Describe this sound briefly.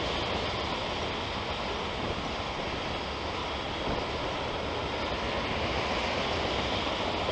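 Freight train of loaded ethanol tank cars rolling past, a steady rumble and rattle of steel wheels on rail.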